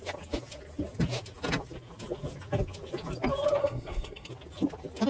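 Newborn Dexter calf suckling from a bottle, faint soft sucking clicks. About five seconds in, a louder animal call comes in.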